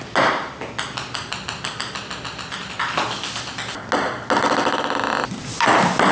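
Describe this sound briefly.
Table tennis ball clicking sharply on the table, single bounces and quick runs of small rapid bounces.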